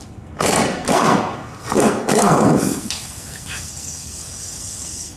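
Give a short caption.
Hand tools knocking against the aluminium crankcase of a Yamaha R6 engine as its case bolts are worked loose.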